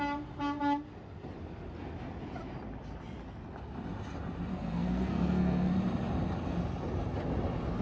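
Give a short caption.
Heavy diesel trucks passing close by with their engines running, one engine rising in pitch as it pulls away.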